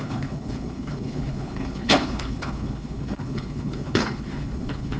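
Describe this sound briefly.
A Phillips screwdriver working screws out of a thin stainless-steel panel: a few scattered light metallic clicks and clinks.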